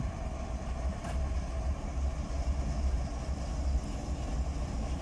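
Diesel freight locomotive running with a steady low rumble, a faint hum over it. A single short click about a second in.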